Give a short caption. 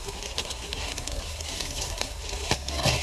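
Handling noise.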